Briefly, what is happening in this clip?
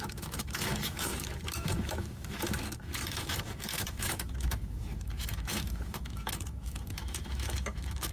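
Keys on a keyring jangling, with many small irregular metal clicks and scrapes, as a keychain tool is worked at the control module on a Secop BD35F refrigerator compressor.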